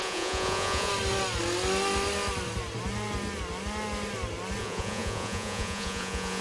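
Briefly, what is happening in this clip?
A small engine running loud, its pitch rising and falling again and again as it revs.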